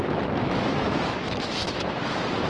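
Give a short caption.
Steady wind noise buffeting the microphone of a helmet camera on a mountain bike moving at speed.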